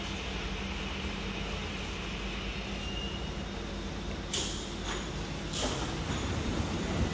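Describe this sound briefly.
Alstom Movia R151 metro train standing at the platform with a steady low hum.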